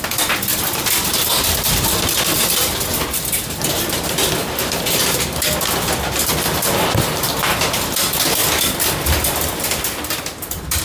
koeln, rain in cullis - koeln, heavy rain at window
heavy rain during a thunderstorm.
recorded june 22nd, 2008.
project: "hasenbrot - a private sound diary"